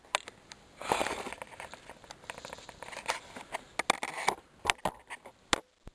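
Sharp knocks and clicks from a shotgun and the camera on it being handled and jostled, with rustling of footsteps through dry grass.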